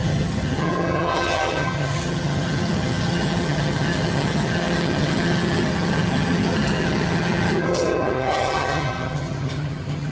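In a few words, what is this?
freight train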